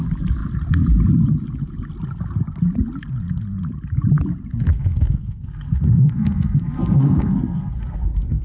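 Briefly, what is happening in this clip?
Muffled underwater sound from a camera held below the surface: water rushing and gurgling against it in a low rumble that surges and eases as the swimmer moves, with scattered sharp clicks.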